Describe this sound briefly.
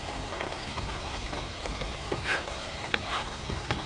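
Chef's knife chopping fresh rosemary on a cutting board, a run of light irregular taps with a few sharper knocks, over a steady sizzle of potatoes frying in olive oil in a skillet.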